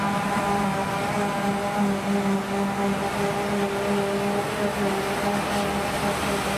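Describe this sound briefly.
Claas Jaguar 950 self-propelled forage harvester working in the field, chopping grass into a trailer, with a steady humming drone of its engine and chopper.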